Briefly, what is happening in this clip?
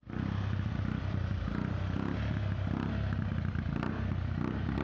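Motorcycle engine running through an Apido chicken-pipe aftermarket exhaust whose pipe is welded straight on instead of using the supplied elbow, giving a steady exhaust note.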